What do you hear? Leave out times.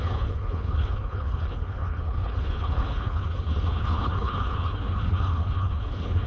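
Airflow of a paraglider in flight buffeting the camera's microphone: a steady, deep wind rumble with a rushing hiss above it.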